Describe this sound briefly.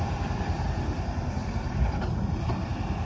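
Case IH 620 Quadtrac's diesel engine running steadily at high throttle under heavy load, pulling a 20-yard drainage scraper through mud.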